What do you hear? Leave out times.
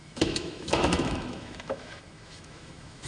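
Large plastic drink bottles being handled and set down into a plastic compressor cool box: a string of knocks and thuds with some rustling between them.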